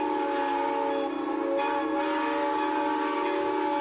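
Steam locomotive whistle blowing one long, steady blast as the departure signal after the "All aboard" call.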